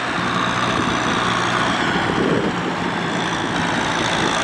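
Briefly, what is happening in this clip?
Kubota M6040SU tractor's diesel engine running steadily under load while it pulls a rotary cultivator through wet paddy mud.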